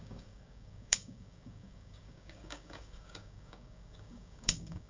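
Two sharp clicks about three and a half seconds apart, with a few faint ticks between them.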